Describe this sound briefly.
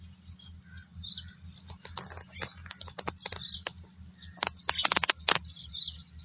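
Small birds chirping.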